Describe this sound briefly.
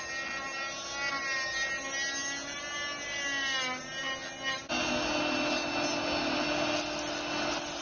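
Homemade rotary tool's RS560 DC motor spinning a sanding drum, its whine wavering in pitch under load as it sands the edge of a PVC sheet.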